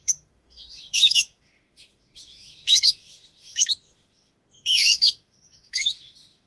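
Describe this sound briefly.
Pet lovebirds chirping: short, sharp, high-pitched calls repeated over and over.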